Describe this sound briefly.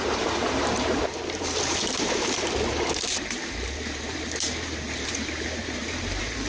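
A small stream trickling steadily, with a few short, sharp knocks and snaps over it.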